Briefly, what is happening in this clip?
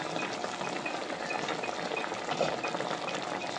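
Pork sinigang broth with taro boiling in a pot: a steady, faint bubbling with occasional small pops.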